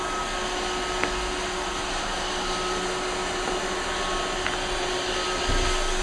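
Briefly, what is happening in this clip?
Roomba robot vacuum running, a steady motor whir with a held whine that goes on throughout.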